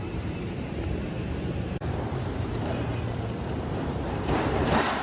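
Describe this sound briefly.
A steady low rumble of background noise.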